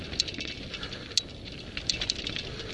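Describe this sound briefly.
Mountain bike rolling down a dirt forest trail: a steady low tyre rumble with many sharp clicks and clatters from the bike over the rough ground.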